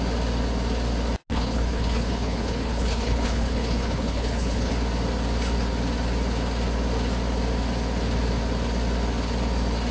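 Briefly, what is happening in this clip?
A steady low background hum, with a few faint ticks.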